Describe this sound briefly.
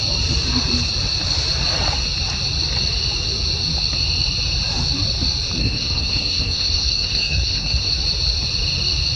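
Steady chorus of insects: several high-pitched trills ringing together without a break, the lowest one pulsing slightly. A faint low rumble lies beneath.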